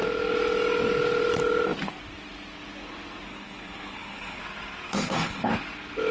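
Telephone ringback tone heard on the caller's end of the line: a steady ring for about two seconds, a pause of about four seconds with a few short clicks, then the next ring starting near the end. The call is ringing through and has not yet been answered.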